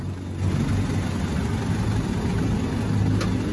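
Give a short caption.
Mazda Titan's WL diesel engine idling steadily.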